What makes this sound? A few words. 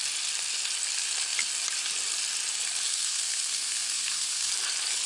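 frying fat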